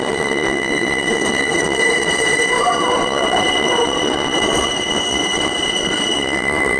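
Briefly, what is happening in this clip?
Steel subway wheels squealing on a tight curve.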